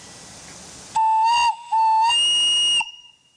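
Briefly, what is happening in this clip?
Antique brass steam whistle on a scale-model logging donkey engine's boiler, blown with a hand lever.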